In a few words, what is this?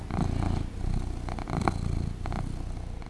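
cat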